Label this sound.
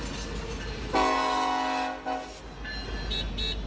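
train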